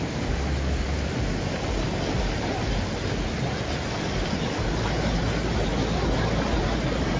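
Fast-flowing river water rushing over rocks at a stream crossing: a steady, even rushing hiss with a low rumble underneath.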